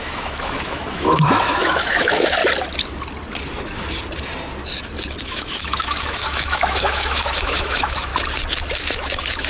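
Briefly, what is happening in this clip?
A knife scraping the scales off a silver bream in quick, even strokes.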